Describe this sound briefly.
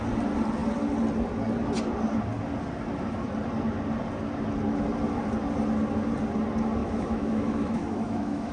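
A motor running with a steady low hum and no change in speed.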